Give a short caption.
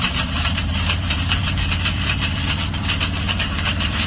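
Quad bike (ATV) engine running at low, steady speed while towing a frame that pays out two rolls of barbed wire, its pitch wavering slightly.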